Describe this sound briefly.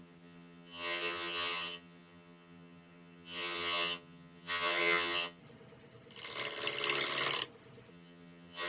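Wood lathe spinning a square walnut-and-cherry bowl blank at about 550 RPM, with a swept-back bowl gouge cutting it in repeated short strokes.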